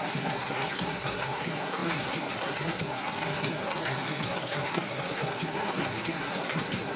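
Nut-and-bolt factory machinery running steadily: a continuous mechanical noise with a steady hum and many quick clicks.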